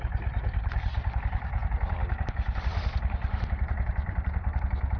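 A small engine running steadily with a fast, even low chugging beat. Brief splashing of water and mud about halfway through.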